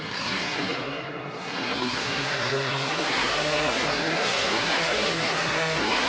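Grave Digger monster truck's supercharged V8 engine revving hard under throttle, getting louder about one and a half seconds in.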